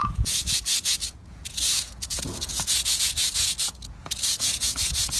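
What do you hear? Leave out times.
Wooden claves (rhythm sticks) tapped in an irregular pattern, each stroke a short hollow click.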